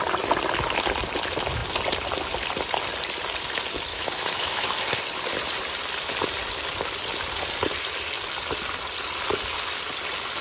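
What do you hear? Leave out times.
Raw chicken pieces sizzling in hot oil in a karahi.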